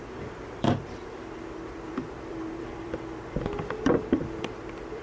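Opened Samsung Galaxy S4 being handled and set down on a table: a sharp knock about half a second in, then a few light clicks and taps around three and a half seconds in, over a faint steady hum.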